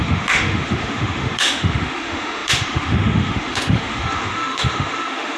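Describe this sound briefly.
Steady hiss of an electric fan running.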